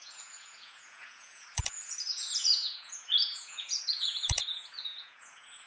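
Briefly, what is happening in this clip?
Many small birds chirping and singing in quick, overlapping calls, over a faint steady hiss. Three sharp clicks.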